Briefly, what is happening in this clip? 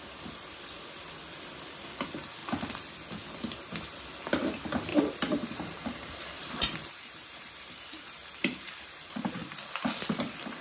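Batter-coated raw banana fritters deep-frying in hot oil: a steady sizzle with bubbling. Metal tongs and a spatula tap and scrape the pot and fritters now and then.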